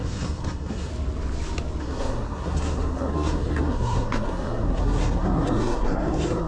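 Footsteps of a hiker crunching on a dirt and stone mountain trail at a walking pace of about two steps a second, over a steady low drone that grows slightly louder after a couple of seconds.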